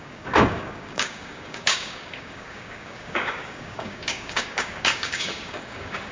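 Scattered knocks and clicks of handling at a pulpit: a heavier thump less than half a second in, a few single knocks, then a quick run of sharper clicks a little past the middle.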